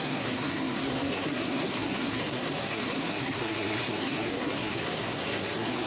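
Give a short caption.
A heavy engine running steadily.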